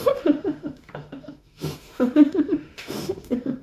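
A person laughing, breathy giggles coming in several short bouts.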